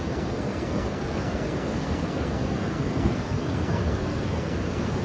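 Water rushing steadily over and between rocks in a mountain stream.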